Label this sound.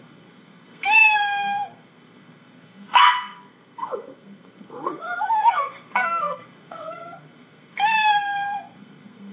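cat meow, dog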